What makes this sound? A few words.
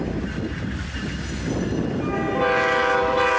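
train horn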